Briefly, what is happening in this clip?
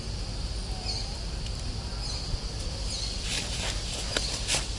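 Steady, high-pitched insect drone over a low outdoor rumble, with a few faint short chirps.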